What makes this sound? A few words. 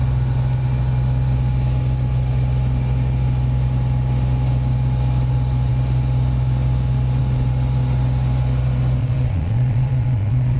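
truck engine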